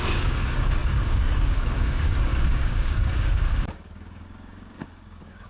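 Bajaj Rouser NS200 motorcycle running on the road, a dense low rumble heard from the rider's position. About four seconds in it cuts off suddenly to a much quieter stretch with a single faint click.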